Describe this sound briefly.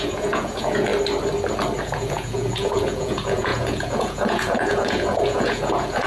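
Wooden spoon stirring thin soup in an aluminium wok: liquid sloshing, with the spoon ticking and knocking against the pan in quick irregular taps.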